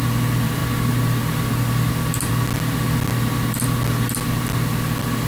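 Three sharp, isolated clicks at a computer, about a second and a half apart and then a half second apart, over a steady low hum.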